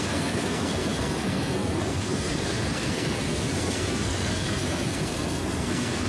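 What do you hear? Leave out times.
Freight train of boxcars and tank cars rolling past close by: the steady, loud rumble and clatter of steel wheels on the rails.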